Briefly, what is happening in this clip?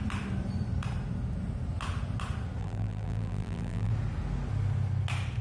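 Sharp, irregular plastic clicks and taps from a toy excavator's arm and bucket being worked by hand.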